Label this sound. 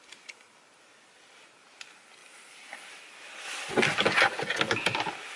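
handling noise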